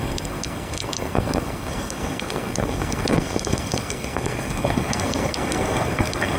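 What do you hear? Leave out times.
Underwater ambient noise: a faint steady hiss with many scattered, irregular sharp clicks and crackles.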